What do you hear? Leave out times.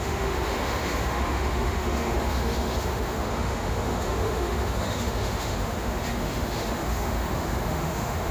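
Steady outdoor background of insects calling, over a constant low rumble.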